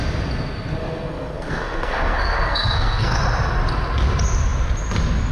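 Basketball game play on an indoor court: sneakers squeaking on the floor again and again, a basketball bouncing, and players' running footsteps.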